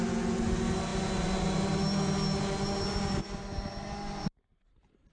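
Three DJI quadcopter drones, a Phantom 4 Pro Plus, a Mavic Air and an Air 2S, hovering together: a steady propeller buzz made of several overlapping hum tones, which cuts off about four seconds in.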